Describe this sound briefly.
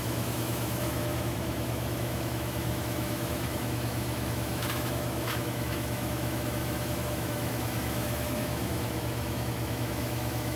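John Deere excavator's diesel engine running steadily while its boom hydraulically lifts a heavy fish trap hung on chains.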